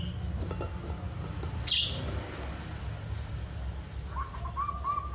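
Short sharp hisses as the R290 refrigerant charging line is closed off, the louder one about one and a half seconds in. In the last second and a half comes a run of evenly spaced chirps, about three a second.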